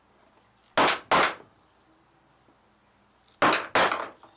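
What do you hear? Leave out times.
Round wooden mallet striking a carving gouge, driving it into Alaskan yellow cedar to set in a carved outline.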